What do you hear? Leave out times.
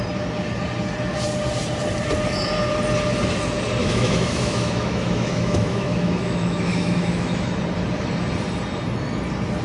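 City traffic heard from a moving car.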